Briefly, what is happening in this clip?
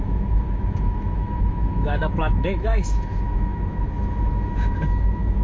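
Steady road and engine rumble heard inside a car cabin at highway speed on a concrete toll road.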